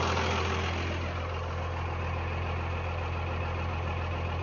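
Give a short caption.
Cummins 12-valve inline-six diesel running with a rough, missing idle, which the owner suspects may come from an air leak in the fuel supply. It is loud and steady for most of the time.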